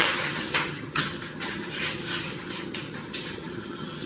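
Boiled crawfish being picked from a foil pan and peeled by hand: irregular small crackles and clicks of shells snapping and crawfish shifting in the pile, over a steady hum.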